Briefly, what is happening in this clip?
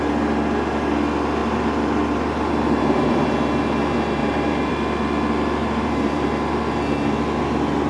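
Kubota B2601 compact tractor's three-cylinder diesel engine running steadily under load, driving a PTO stump grinder whose cutter wheel is grinding a stump and soil down below ground level. A regular pulsing throb runs through the steady engine note.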